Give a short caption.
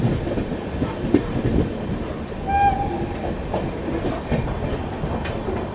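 Passenger train running into a junction station, its wheels knocking over rail joints.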